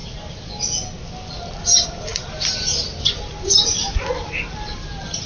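Small birds chirping: a string of short, high chirps at irregular intervals.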